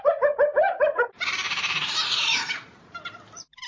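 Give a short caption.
Spotted hyena giggling.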